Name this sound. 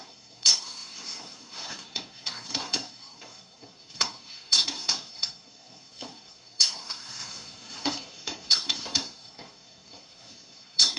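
spatula in wok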